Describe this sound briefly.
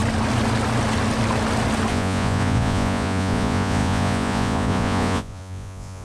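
Boat's outboard motors running steadily while water rushes past the hull.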